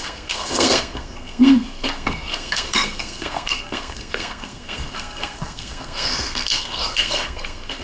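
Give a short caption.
Table-eating sounds: chopsticks and spoons clicking against bowls and a metal pan.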